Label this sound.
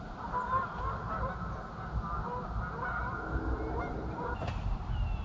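goose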